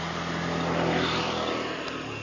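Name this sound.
vehicle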